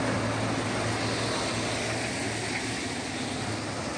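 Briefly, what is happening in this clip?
Case IH tractor's diesel engine running steadily while it drives a Combine 361BR corn harvester through dry corn stalks: a constant engine drone under a dense clatter of harvesting machinery.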